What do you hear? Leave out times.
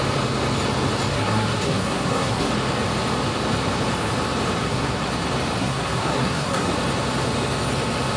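XCMG XE215C hydraulic excavator's diesel engine running steadily under load as the machine crawls forward on its steel tracks along a truck deck.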